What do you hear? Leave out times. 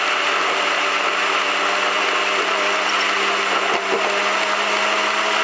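Steady whirring drone inside a moving car.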